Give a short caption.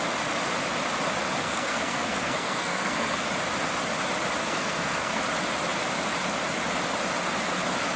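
A small stream rushing in a cascade of white water over rocks.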